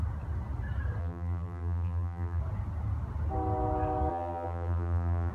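A horn sounds once, held steady for just over a second, about two-thirds of the way in, over a steady low background rumble.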